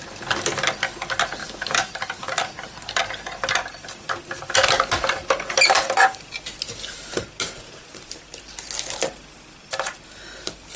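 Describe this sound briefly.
Hand-cranked die-cutting machine being turned to roll a die sandwiched between acrylic cutting plates through it, with a run of irregular clicks and clatter from the crank and the plates.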